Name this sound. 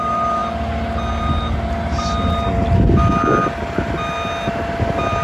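backup alarm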